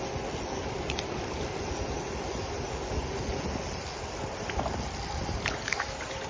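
Steady outdoor noise of wind and running water, with a few faint short clicks.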